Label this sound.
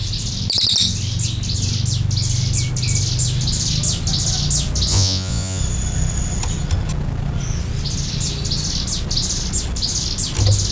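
crested jay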